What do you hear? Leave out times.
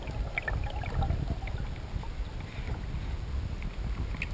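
Muffled water noise around an underwater camera held beside a kayak: a steady low rumble with gurgling and scattered small clicks.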